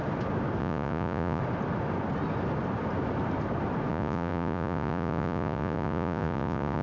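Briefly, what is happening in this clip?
Steady cabin noise of an Airbus A350-900 in flight: a constant loud rush of engines and airflow, unchanging throughout.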